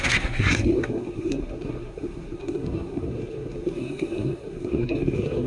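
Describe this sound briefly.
Scuba regulator breathing underwater.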